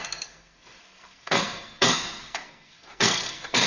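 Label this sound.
ratchet wrench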